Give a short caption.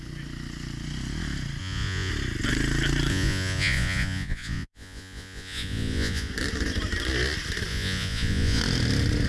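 Dirt bike engines.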